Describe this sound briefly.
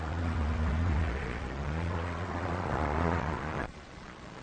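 A 1930s taxicab's engine revving as the cab pulls away from the curb.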